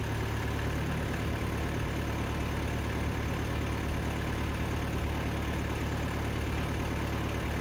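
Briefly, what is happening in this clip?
TimberKing band sawmill running at a steady speed.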